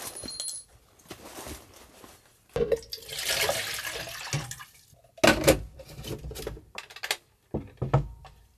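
Water poured into a humidifier's clear plastic water tank for about two seconds. Then come a few hard knocks and several clicks as the tank is handled and fitted back in place.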